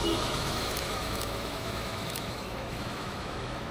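Steady city street traffic noise: the low rumble of passing vehicles.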